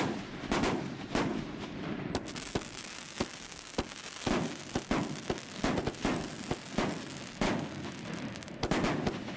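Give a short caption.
A 100-shot Polish firework battery, the El Titanio, firing without a break.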